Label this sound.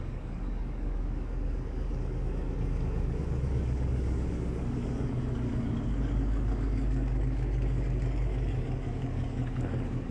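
car engine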